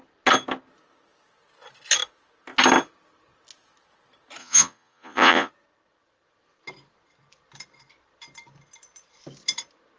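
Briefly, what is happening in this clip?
Metal parts of an old electric motor clinking and knocking as its cast end housing is worked off the wound stator and long tie rods are set down: about a dozen separate sharp knocks.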